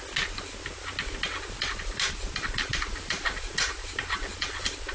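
Light, sharp metallic clicks, irregular at about three a second, as a bolt is spun out of a Honda VFR800 engine's crankcase.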